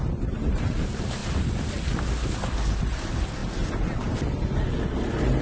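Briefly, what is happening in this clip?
Wind buffeting the microphone held out of a moving Toyota Fortuner's window, over the steady low rumble of its engine and tyres on a rough gravel track.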